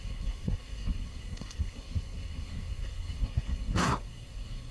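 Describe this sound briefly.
Two short puffs of breath blowing out the flame on a burning twine-wound handle, the first the loudest, with small knocks and clicks of handling before them.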